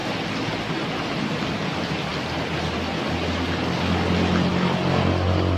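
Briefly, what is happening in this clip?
Steady rain falling, with a stream of runoff from the roof edge splashing into a puddle on gravel.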